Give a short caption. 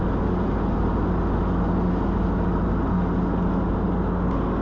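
The 17 hp Briggs & Stratton engine of a John Deere 102 lawn tractor running steadily while the tractor is driven.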